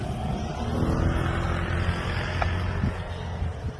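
A motor vehicle's engine running over a steady low rumble, its pitch rising slightly about a second in.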